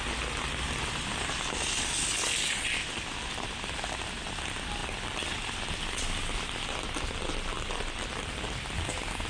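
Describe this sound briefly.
Steady rain falling on wet pavement, a continuous hiss.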